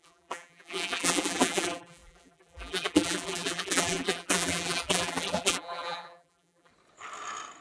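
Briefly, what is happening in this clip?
Die-cast metal and plastic toy cars and trucks being handled: scattered light clicks and scrapes.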